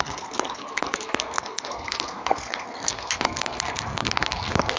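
Storm downpour: drops striking hard surfaces close to the microphone in sharp, irregular taps, several a second, over a low rumble that grows near the end.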